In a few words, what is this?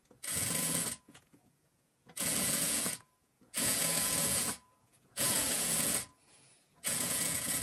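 sewing machine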